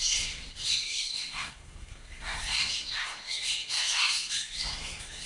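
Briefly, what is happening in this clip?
Sun conures squawking: harsh, shrill screeches in repeated bouts, with short lulls now and then.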